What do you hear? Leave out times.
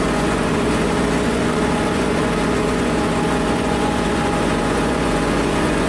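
Panzer IV Ausf. H tank engine idling steadily.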